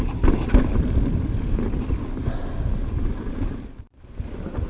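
Mountain bike rolling fast over a dirt singletrack: rumble of the tyres on the trail and rattles and knocks from the bike over bumps, with wind on the microphone. The sound drops out briefly about four seconds in.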